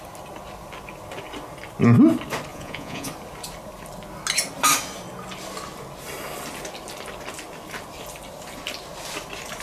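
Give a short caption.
Metal fork clinking and scraping on a ceramic plate while eating, a scatter of light clicks with a few sharper clinks.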